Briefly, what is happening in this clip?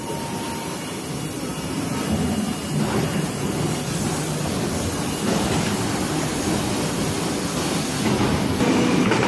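Sawmill machinery running with a steady, noisy din.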